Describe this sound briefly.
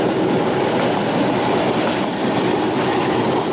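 TU47 narrow-gauge diesel locomotive's engine working hard as it pulls away and passes with its coaches, its note stepping up a few times, with wheels clacking on the rail joints.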